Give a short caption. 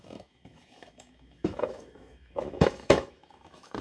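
Cardboard toy boxes being picked up and shifted by hand, giving a scatter of sharp knocks and taps.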